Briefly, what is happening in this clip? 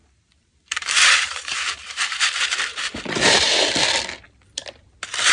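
Rolled notebook-paper funnel crinkling and rustling in the hand as filling is worked down through it into a balloon, in several bursts with two short silent pauses.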